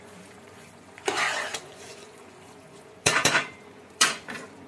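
A spoon stirring pasta in an aluminium pot, scraping against the pot several times in short strokes, with a faint steady hiss between the strokes.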